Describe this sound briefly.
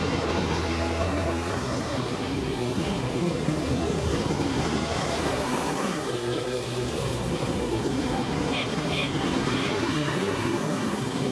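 Tractor engines running one after another as tractors move off, the low engine sound rising and falling as different machines take over, with short horn-like toots at a few points.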